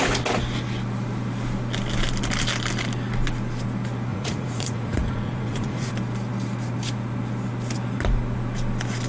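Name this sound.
packaging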